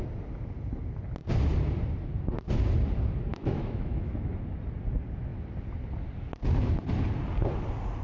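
Aerial firework shells bursting with deep booms, sharp reports about one and a half and two and a half seconds in and again about six and a half and seven and a half seconds in, with a low rumble carrying on between them.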